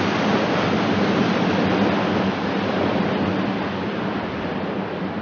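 Lockheed C-130J's four turboprop engines roaring steadily as the aircraft rolls out on a dirt landing. A low hum under the roar fades about two seconds in, and the whole sound slowly gets quieter as the aircraft moves away.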